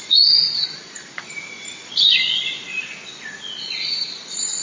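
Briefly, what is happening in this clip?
Birdsong: birds chirping and singing in quick, high, repeated phrases.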